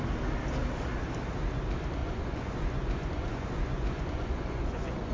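Steady low rumble of city street traffic, heavy in the low end.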